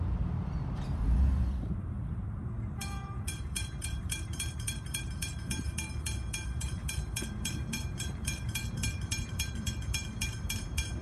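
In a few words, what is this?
crossing bell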